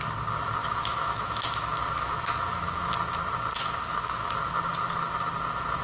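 Small plastic seasoning packet crinkling as fingers tear and squeeze it open, with three sharp crackles at about one and a half, two and a half and nearly four seconds in, over a steady hiss.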